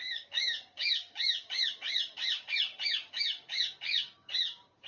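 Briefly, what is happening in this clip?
Indian ringneck parakeet squawking: a few scattered calls.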